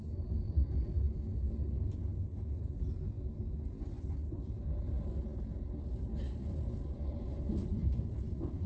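Regional express train running along the track, heard from inside the passenger cabin: a steady low rumble.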